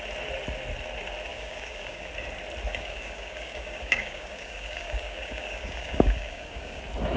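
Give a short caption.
Onions, sweet peppers and tomato sizzling in a pot on a gas stove, a steady frying hiss, with a few light clinks of a fork stirring against the pot.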